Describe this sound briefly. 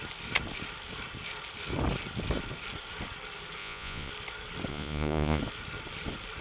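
Wind buffeting the microphone of a bike-mounted action camera while riding at race speed, coming in uneven gusts over a steady hiss of road and bicycle noise.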